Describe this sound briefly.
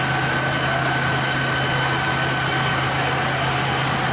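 Large engine idling steadily: a constant low hum with a faint, even whine above it.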